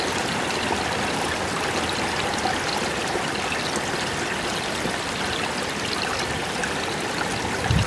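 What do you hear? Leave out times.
Shallow creek water flowing and trickling steadily.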